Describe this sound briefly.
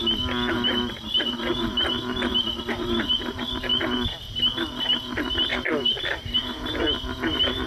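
A chorus of frogs calling from a pond: low, repeated croaking calls overlap, with occasional sharp clicks.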